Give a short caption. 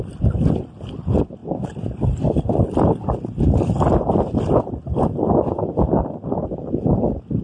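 Wind buffeting the microphone, a rough, uneven rumble that rises and falls in gusts.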